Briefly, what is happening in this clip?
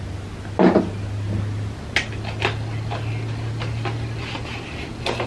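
Scattered plastic clicks and knocks from a Canon EOS R50 mirrorless camera body being handled.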